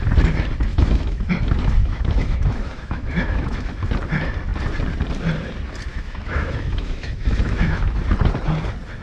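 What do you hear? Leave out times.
Downhill mountain bike ridden fast over rough ground: a steady rumble of tyres, suspension and chain clattering, with wind buffeting the camera's microphone.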